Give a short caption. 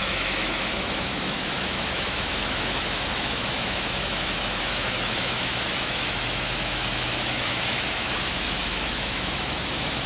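Automatic tunnel car wash running: a loud, steady rush of water spray jets over a low machinery hum.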